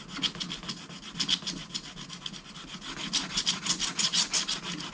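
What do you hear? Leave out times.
Scratching the black coating off a glittery scratch-art card in quick, dense back-and-forth strokes.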